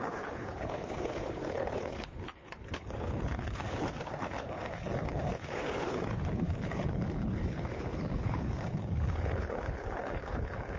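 Skateboard wheels rolling over concrete and street pavement, a continuous rough rumble, broken by a few short clacks of the board.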